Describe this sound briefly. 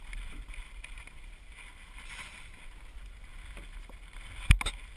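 Rumbling, rustling handling noise from a body-worn camera on a climber moving over bouldering-wall holds. Three sharp knocks stand out.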